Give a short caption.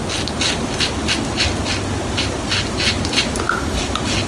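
Gillette Fatboy double-edge safety razor with a Treet Platinum blade scraping through lathered stubble in short, repeated strokes, faint, with a couple of soft knocks along the way.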